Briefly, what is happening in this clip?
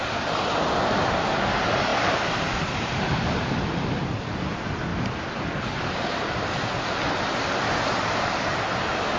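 Surf washing onto a beach.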